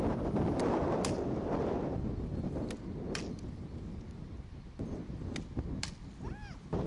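Strong wind buffeting the microphone, with several sharp cracks from softball batting practice: the bat striking the ball and the ball smacking into the catcher's mitt.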